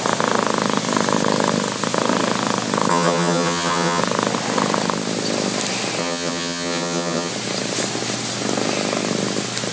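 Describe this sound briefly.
Domestic cat purring, a soft, steady, rhythmic purr.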